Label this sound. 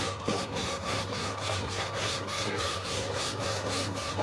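scraping tool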